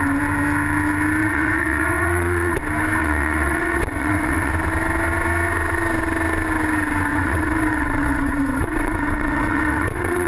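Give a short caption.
Racing sidecar outfit's engine heard onboard at race speed.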